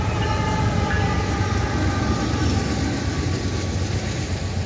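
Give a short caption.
Freight train passing close by.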